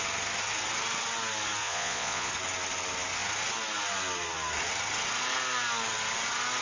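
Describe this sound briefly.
IAME X30 125cc two-stroke single-cylinder kart engine running, its pitch rising and falling over and over as the engine speed wavers.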